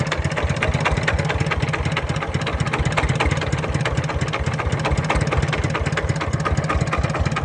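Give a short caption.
Old diesel engine of a mobile rice-milling tricycle running steadily, with the even, thudding 'ledok' knock of an old diesel's exhaust.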